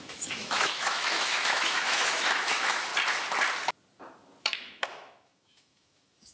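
Audience applauding for about three and a half seconds, cut off abruptly. A few sharp clicks follow: a snooker cue striking the cue ball and the ball hitting another.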